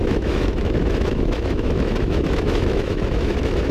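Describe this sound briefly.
Steady wind rush buffeting the microphone of a Honda ADV 150 scooter riding at road speed, with road and vehicle noise beneath it.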